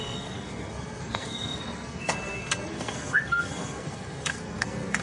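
Steady rumble of passing road traffic, with several sharp metallic clinks of a steel spoon and cup against a large steel mixing bowl of chickpeas, each ringing briefly. A short chirp sounds about halfway through.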